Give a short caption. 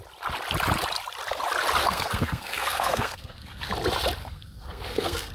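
Shallow water sloshing and splashing as a person wades through it, moving a metal pot along in the water, in irregular surges.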